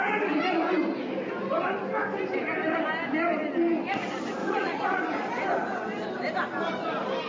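Crowd of people talking over one another, a dense babble of many voices with no single clear speaker. A brief hiss-like noise cuts in about halfway through.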